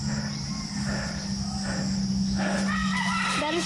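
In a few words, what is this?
rooster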